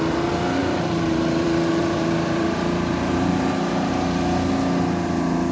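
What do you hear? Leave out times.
Diesel engine of a single-drum ride-on road roller running steadily as it drives over loose dirt to compact it, its pitch rising and falling slightly a few times.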